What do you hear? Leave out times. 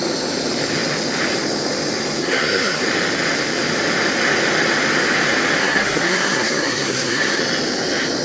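Small butane gas torch hissing steadily as its flame heats a brass joint to flow the solder.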